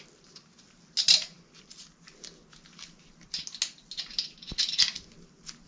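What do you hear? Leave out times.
Short, irregular clicks and scrapes of small metal parts as aluminum spacers are slid over the crank strap studs and nuts are threaded on by hand, finger tight.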